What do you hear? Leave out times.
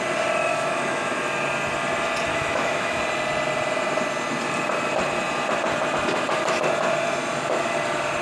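Electric motor of a stainless-steel liquid mixing machine running steadily, stirring a batch of car-wash shampoo.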